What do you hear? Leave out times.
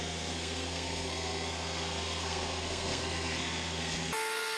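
Compact tractor-loader-backhoe engine running steadily.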